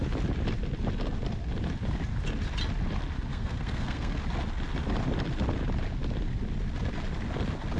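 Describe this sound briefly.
Wind buffeting the microphone of a camera carried on a moving cyclocross bike: a steady low rumble with scattered small clicks and rattles.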